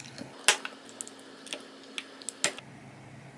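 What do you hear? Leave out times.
Metal wax-sealing tools, a brass seal stamp and a small metal wax-melting spoon, being handled and set down, clinking and tapping on the table.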